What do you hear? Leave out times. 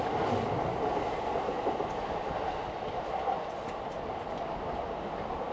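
A train running along the tracks.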